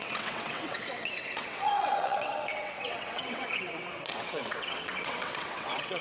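A badminton doubles rally: sharp racket hits on the shuttlecock several times over, mixed with squeaking shoes on the court floor. Voices carry in the background of the large hall.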